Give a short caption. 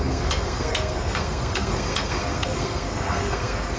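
Steady low machinery drone of the drilling rig running.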